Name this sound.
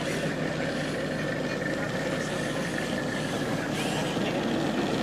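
motor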